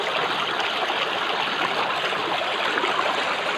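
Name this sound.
stream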